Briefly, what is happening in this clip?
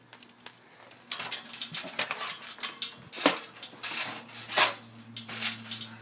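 Irregular knocks, thumps and clattering as people scuffle and move about on a trampoline.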